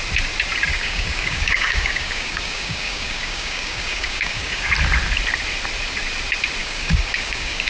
Santa Croce. Underwater rain
Recording the rain under the surface of the sea with a contact microphone